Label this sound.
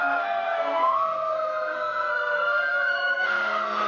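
siren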